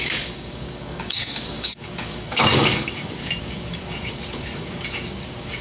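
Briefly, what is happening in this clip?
Sharp metal clinks and clanks of hand tools and bolts against the steel head of a pneumatic chemical injection pump as it is taken apart: a few scattered knocks.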